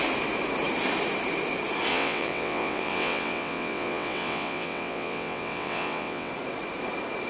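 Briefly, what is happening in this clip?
Moscow metro train pulling into the station and braking to a stop.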